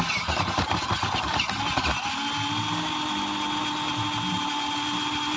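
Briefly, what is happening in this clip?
Axial radio-controlled car's electric motor and gears whining as it drives, heard through a camera mounted on the car.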